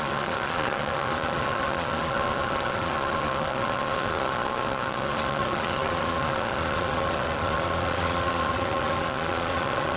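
Caterpillar forklift running steadily while carrying a heavy load on a boom jib: an even engine rumble with a steady high whine over it.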